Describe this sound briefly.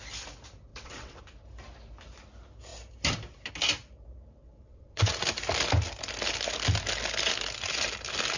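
Hard plastic toy parts clicking and clattering as they are picked up and handled.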